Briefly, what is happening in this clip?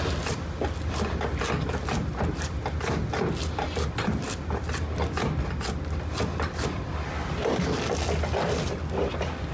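Hands pressing and patting raw ground-meat meatloaf mixture into a glass loaf pan.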